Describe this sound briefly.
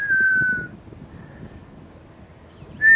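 Bald eagle calling.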